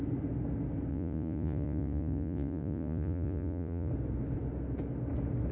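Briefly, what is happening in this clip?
Truck's engine and tyre noise heard from inside the cab while cruising at steady speed on a motorway: an even, low rumble with a steady engine tone and a few faint clicks.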